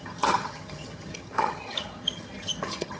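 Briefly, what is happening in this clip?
Pickleball rally: paddles hitting the plastic ball back and forth.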